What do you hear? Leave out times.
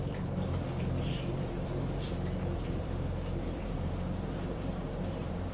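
Steady low rumble of the burner under a plow-disc cooker, with breaded fish frying in hot oil. A few light clinks of metal tongs come through.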